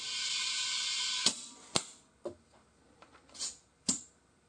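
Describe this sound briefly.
Steel tire-mounting bar of a manual tire changer clanking against the alloy rim as the tire is levered onto the wheel.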